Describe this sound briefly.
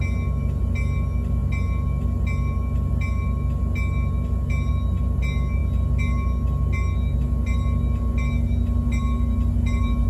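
Amtrak San Joaquins passenger train pulling in.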